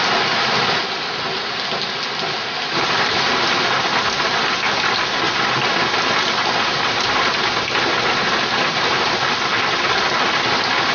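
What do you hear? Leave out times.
Heavy monsoon rain pouring steadily onto trees and foliage, a dense even hiss.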